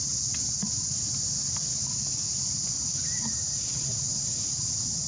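Insects droning in a steady high-pitched chorus, with a low rumble beneath and a few faint clicks.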